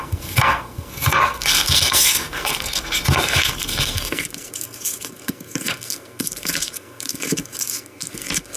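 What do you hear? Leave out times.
Kitchen knife slicing garlic cloves thinly on a wooden cutting board.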